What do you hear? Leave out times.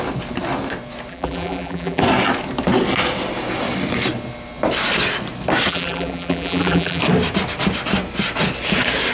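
Plastic squeegee rubbing and scraping over paper application tape, pressing it down onto a curved panel in irregular strokes to smooth it and push out the bubbles.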